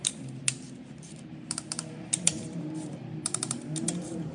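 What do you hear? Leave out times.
Torque wrench ratcheting in repeated runs of quick clicks as the main bearing cap bolts of a 1.9 TDI engine block are tightened to 65 Nm, with an occasional louder single click.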